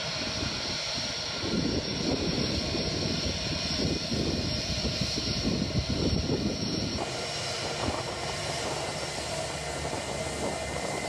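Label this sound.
jet engine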